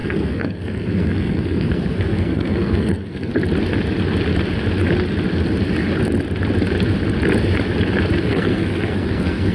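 Steady wind noise on the microphone of a handlebar-mounted camera, with the rumble of mountain bike tyres rolling over a gravel dirt road.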